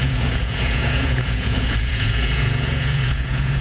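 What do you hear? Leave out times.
Pitts Muscle Biplane's piston engine and propeller running steadily through aerobatic manoeuvres, heard from a wing-mounted camera with heavy air rush over the microphone.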